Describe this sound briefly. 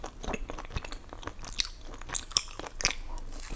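Close-up chewing and biting of sesame-coated glutinous rice cakes (mochi), a dense run of sharp mouth clicks and crunches.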